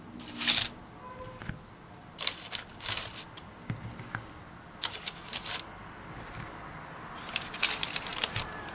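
Baking parchment on a metal tray rustling in several short bursts as hands set shaped bread dough down on it.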